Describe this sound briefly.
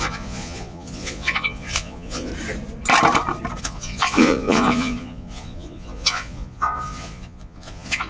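Cauliflower florets snapped off by hand and dropped into a steel bowl: irregular crisp snaps and knocks, several with a short metallic ring from the bowl.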